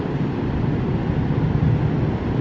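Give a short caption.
Kintetsu electric train standing at the platform with a steady hum, broken by several short hisses of air.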